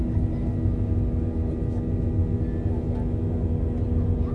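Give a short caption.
Boeing 737 jet engines heard from inside the cabin during the climb after takeoff: a steady roar under a hum of several steady tones.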